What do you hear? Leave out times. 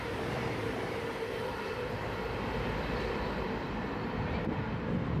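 CrossCountry Voyager diesel multiple unit running through the station at speed: a steady rush of engine and wheel-on-rail noise with a constant mid-pitched whine underneath.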